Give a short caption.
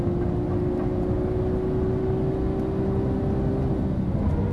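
Porsche 997.2 GT3's 3.8-litre flat-six at full throttle, heard from inside the cabin.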